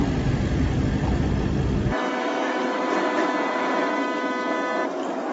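Countertop coffee machine brewing coffee into a glass pitcher of milk, running with a steady mechanical hum and whine that stops near the end as the brew finishes.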